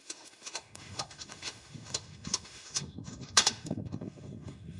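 Irregular metallic clicks and clinks of wheel nuts being unscrewed by hand from a tractor's rear wheel hub, with a sharper click about three and a half seconds in.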